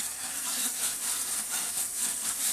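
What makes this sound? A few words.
rubbing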